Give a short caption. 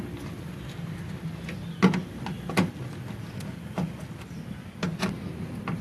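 Irregular sharp clicks and light taps of a screwdriver working the screws of a welding machine's three-phase power terminal block as the supply wires are fastened, over a steady low hum.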